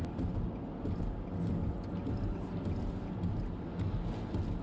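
Steady low rumble of a car driving at highway speed, heard inside the cabin, with scattered raindrops ticking on the windshield.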